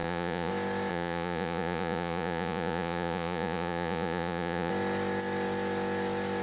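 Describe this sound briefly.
Air spray gun hissing as paint is sprayed in passes, the hiss stopping and starting several times, over the steady drone of a running air compressor.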